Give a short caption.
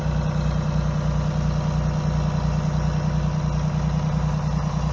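Diesel engine of a Blue Bird Wanderlodge motorhome idling steadily, heard close at the exhaust tailpipe.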